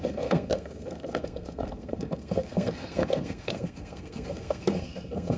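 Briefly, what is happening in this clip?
Irregular light tapping, clicking and scratching of a plastic fashion doll being pushed about inside a plastic toy car.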